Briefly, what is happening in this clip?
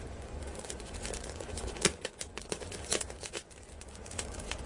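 Damp scrap-lumber kindling crackling as it catches in a wood fire, with many irregular sharp pops and snaps.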